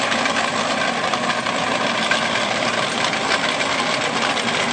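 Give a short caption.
Engine of a large self-propelled wheel trencher running steadily under load as it digs a drainage trench and lays corrugated drain tubing.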